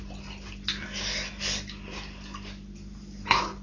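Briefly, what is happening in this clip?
Eating sounds close to the microphone: wet chewing and mouth smacks in short scattered bursts.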